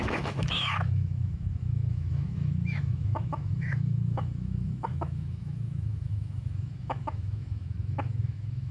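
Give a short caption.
A chicken clucking in short, scattered clucks.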